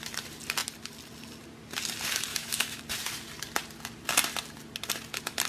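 A strip of small plastic zip-lock bags of diamond-painting drills crinkling as it is handled, in irregular crackles and clicks, busiest about one and a half seconds in.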